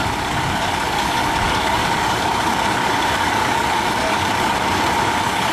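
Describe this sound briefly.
Diesel engine of a loaded semi-trailer truck idling steadily.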